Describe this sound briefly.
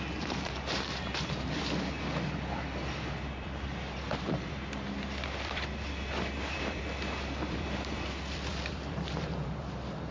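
Footsteps and rustling in dry leaf litter, with scattered sharp snaps and clicks, as a person walks up and settles into a hammock, over a steady low background hum.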